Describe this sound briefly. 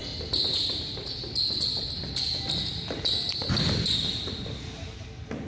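Basketball shoes squeaking again and again on a gym floor during quick footwork, in short sharp chirps.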